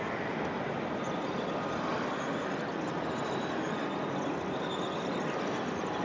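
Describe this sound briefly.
Radio-controlled Komatsu D65PX model bulldozer crawling through loose soil: a steady, loud clatter and squeal of its metal tracks and drive.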